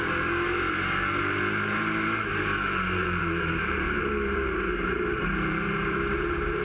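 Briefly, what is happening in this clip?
A Sportsman stock car's V8 engine heard from inside the cockpit at racing speed, loud throughout.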